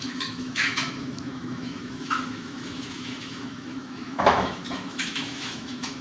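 Light clinks and rustles of a round steel tin being handled, with a louder knock about four and a half seconds in, over a steady low hum.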